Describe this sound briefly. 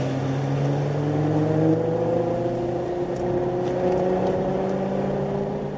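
Sports car engines on a winding downhill run, heard through a dashcam inside the following car.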